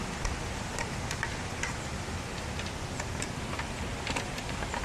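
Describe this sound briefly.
Steady rush of flowing water, with scattered sharp clicks and knocks and a few metallic jingles from gear being handled.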